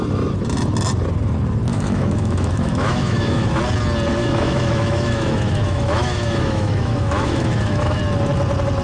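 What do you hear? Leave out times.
Two-stroke dirt bike engine revving up and down repeatedly as it is ridden.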